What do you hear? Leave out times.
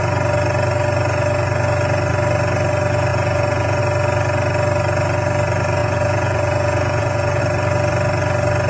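A steady, unchanging hum made of several constant tones, with no breaks or events.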